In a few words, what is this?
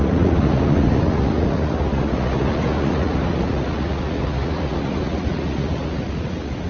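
ocean waves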